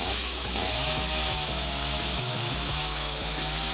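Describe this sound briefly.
Parkside PBKS 53 A1 chainsaw's 53 cc two-stroke petrol engine running flat out while its chain cuts through a hazel log, the engine note holding steady with a hissing rasp from the chain.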